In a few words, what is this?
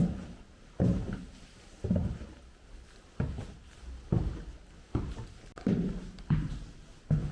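footsteps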